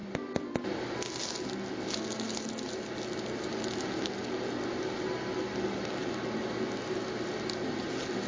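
Knife sawing through the crisp crust of a salt bread roll, a quick series of sharp crunching clicks, then the roll being torn apart by hand, a denser, steady crackle and rustle of crust and soft crumb from about a second in.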